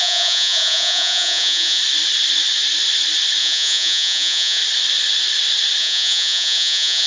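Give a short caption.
Steady, unbroken high-pitched drone of an insect chorus, with a hiss above it.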